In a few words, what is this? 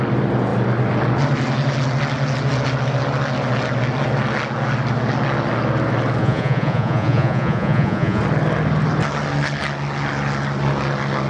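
propeller aircraft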